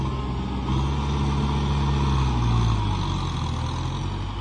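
Kubota tractor's diesel engine running steadily under load as the tractor pushes mud with a front blade through a flooded paddy; its note eases slightly about three seconds in.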